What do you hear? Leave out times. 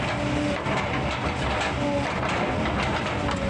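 Large hydraulic excavator's diesel engine running under load, with a hydraulic whine that dips and rises as the boom works. Its bucket chops and crushes an oil palm trunk, giving repeated cracks and knocks of splitting fibrous wood.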